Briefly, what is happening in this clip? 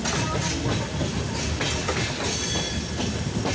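Express train running fast, heard from beside a coach: a steady rumble with quick, irregular clacks as the wheels run over rail joints and points.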